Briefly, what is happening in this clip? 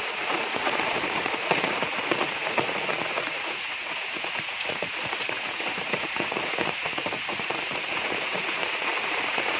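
Steady rain falling on leaves and a puddled dirt path, an even hiss with a patter of drops.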